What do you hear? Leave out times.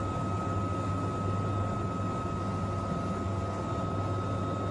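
Bell AH-1Z Viper's twin General Electric T700 turboshaft engines and main rotor running on the ground, heard from inside the cockpit: a loud, steady rumble with a constant high whine.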